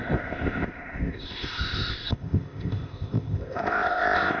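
White Dorper sheep and lambs bleating: three calls, a high-pitched one about one and a half seconds in and a longer, lower one near the end, over a low rumbling noise.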